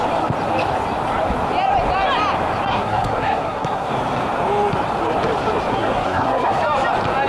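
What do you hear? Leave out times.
Footballers shouting and calling to each other across an outdoor pitch, with a couple of sharp knocks of the ball being kicked.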